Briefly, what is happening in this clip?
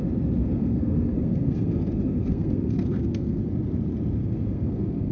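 Jet airliner engines at takeoff thrust, heard from inside the cabin over the wing: a loud, steady low rumble through the takeoff roll and the lift-off into the climb.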